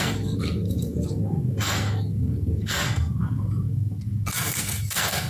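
Small scissors snipping through a folded pandan leaf: about five separate crisp cuts spread over a few seconds, over a faint steady low hum.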